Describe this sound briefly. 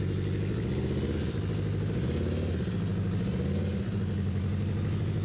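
Honda CBR1000RR inline-four engine in an off-road buggy running under load while the buggy is driven in first gear.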